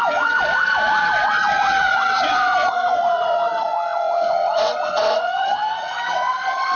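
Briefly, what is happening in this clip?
Several fire engine sirens wailing at once, their pitches rising and falling out of step with each other.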